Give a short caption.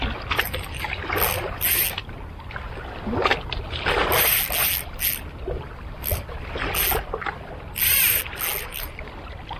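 Sea water washing and splashing in irregular surges.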